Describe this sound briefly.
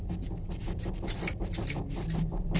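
Wooden rolling pin rolling puri dough on a marble board: a string of light, irregular clicks and knocks as the pin moves back and forth over the stone.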